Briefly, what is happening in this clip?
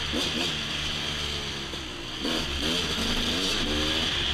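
Dirt bike engine being ridden, its pitch repeatedly rising and falling with throttle and gear changes.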